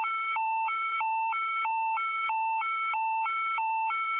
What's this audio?
Hi-Low Sound 1
Siren, Alarm, Emergency